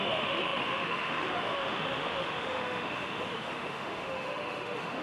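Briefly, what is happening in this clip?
Model freight cars rolling past close by on metal track: a steady rolling rush of wheels that slowly fades as the train goes by, with faint crowd chatter behind.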